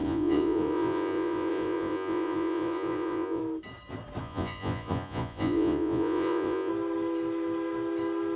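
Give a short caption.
Steam locomotive No. 89 working steadily.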